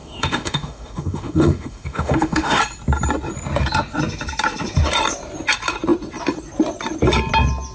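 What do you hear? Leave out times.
Irregular metal knocks, scrapes and clicks as the rusted two-part motor housing of an old ceiling fan is worked loose and pulled apart by hand.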